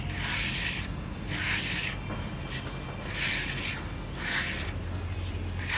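About five scraping strokes, roughly a second apart, of a hand tool spreading Valpaint Klondike base coat over a rough wall panel. A low steady hum sits underneath.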